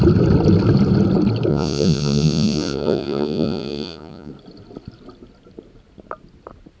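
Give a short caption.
Scuba diver breathing through a regulator underwater.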